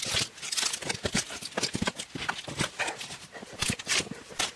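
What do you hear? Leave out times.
Hatchet blows chopping and splitting long wooden slabs.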